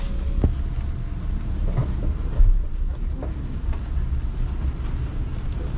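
Steady low rumble of the Kintetsu Hinotori limited express train heard from inside the passenger cabin, with a few light knocks and a louder thump about two and a half seconds in.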